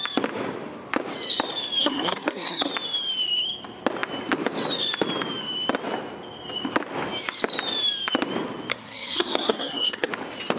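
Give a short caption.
Fireworks display: a dense, unbroken string of bangs and crackling.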